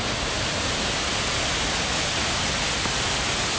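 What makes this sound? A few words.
river rapids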